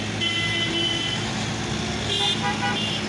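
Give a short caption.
Truck engines running with a steady low hum as the trucks drive past, with several short, high-pitched horn toots.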